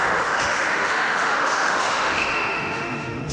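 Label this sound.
table tennis ball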